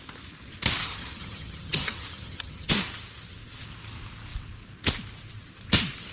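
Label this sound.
machete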